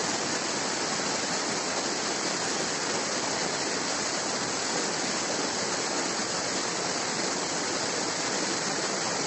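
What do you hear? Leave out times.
Steady rushing noise like running water, even and unbroken, with no single events in it.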